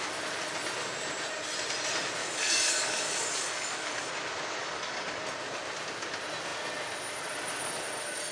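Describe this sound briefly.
Manifest freight train of covered hoppers and tank cars rolling past at speed: a continuous clatter of steel wheels on the rails. High-pitched wheel squeal flares up several times.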